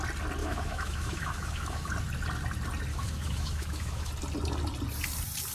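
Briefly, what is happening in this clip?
Toilet flushing.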